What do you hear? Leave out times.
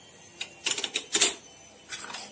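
Spice containers being handled over a steel mixing bowl.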